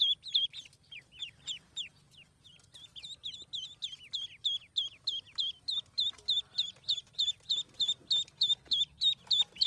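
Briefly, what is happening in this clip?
Ducklings peeping.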